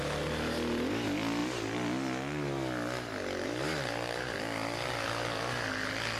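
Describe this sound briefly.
Off-road enduro motorcycle engines revving hard and unevenly under load on a steep, loose hill climb.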